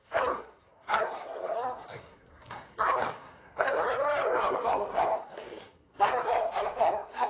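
A leash-reactive dog barking at a person in about six long bursts, each starting suddenly, as an aggressive on-leash display.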